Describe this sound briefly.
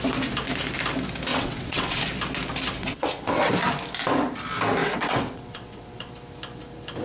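Gas burner of a portable butane stove hissing steadily under a pot of water.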